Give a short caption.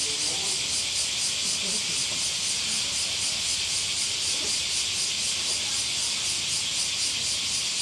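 Cicadas in full summer chorus: a loud, steady, high-pitched buzz that pulses quickly and evenly.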